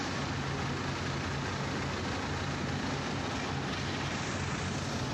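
Machinery of a plastic film recycling and washing line running: a steady, loud mechanical din with a low hum underneath.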